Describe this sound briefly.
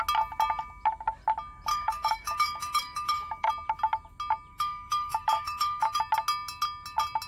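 A metal bell on a grazing water buffalo's neck clanking irregularly.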